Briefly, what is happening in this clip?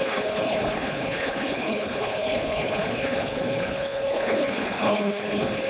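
Upright vacuum cleaner running steadily over carpet. Its motor pitch wavers a little with each push and pull, and there are occasional sharp ticks of debris going up into the machine.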